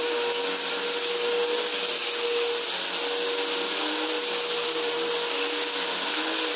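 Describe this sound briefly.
Blue Helix upright vacuum cleaner running on carpet, sucking up scattered bits of debris as it is pushed back and forth. A steady motor whine, with a lower hum that wavers up and down with each stroke.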